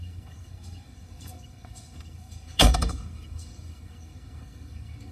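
JCB backhoe loader's cab door slammed shut once, a single loud bang about two and a half seconds in.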